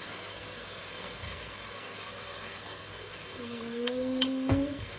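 Steady background hiss, then about three and a half seconds in a child's brief held hum lasting over a second, with a couple of sharp clicks of a knife against a plate.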